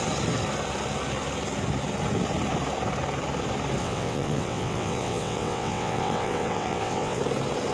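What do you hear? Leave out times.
Army rescue helicopter running steadily: loud rotor and engine noise that barely changes throughout.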